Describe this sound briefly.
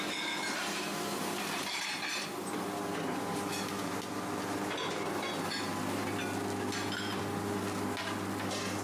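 Restaurant kitchen at work: steaks sizzling on a char-grill, metal tongs clicking against the grill grates and meat, and plates and dishes clinking, all over a steady hum of kitchen equipment.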